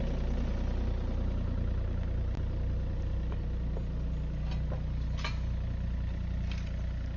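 Diesel engine of a small excavator running steadily while it sets rocks, with a few short sharp knocks.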